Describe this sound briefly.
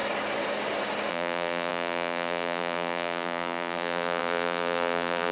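Hand-held hair dryer blowing steadily.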